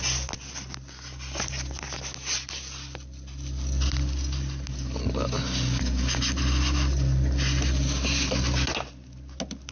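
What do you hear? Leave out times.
Handling noise from a camera being moved around.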